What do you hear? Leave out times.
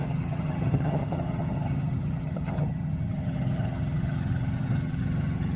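Gasoline engine of a 2011 Country Clipper JaZee Pro 52-inch zero-turn mower running steadily as the mower is driven over gravel.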